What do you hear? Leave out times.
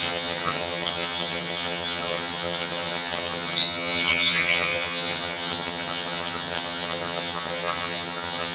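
Heavy rain pouring down steadily over the pond and grass bank.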